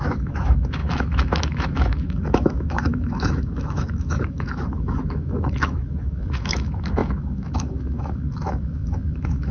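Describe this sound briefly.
Mini goldendoodle chewing and crunching her food.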